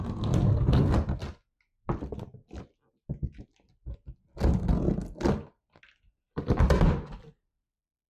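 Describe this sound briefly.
Large cardboard box being opened: scissors cutting through the packing tape along the seam, the tape pulled and the cardboard flaps worked open. It comes as irregular rustles, sharp clicks and thunks with short pauses between them.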